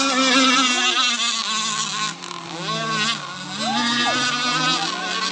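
Several radio-controlled racing powerboats running flat out together, their high-pitched motor notes rising and falling in pitch as they pass and turn.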